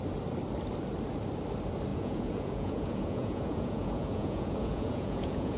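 Stream water flowing, a steady rushing noise without a break.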